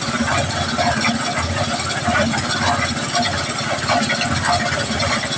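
Portable drum cement mixer running, its drum turning with a steady mechanical rattle.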